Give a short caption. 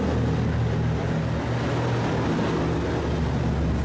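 Diesel limited-express railcar running at speed, heard from inside the carriage: a steady low engine drone over continuous rolling noise.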